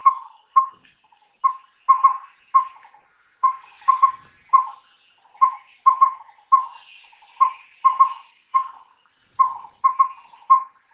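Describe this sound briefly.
Collared owlet (collared pygmy owl) calling: mellow, whistled single-pitched hoots repeated over and over in quick runs of a few notes with short gaps between them. A faint, steady insect-like trill runs high above.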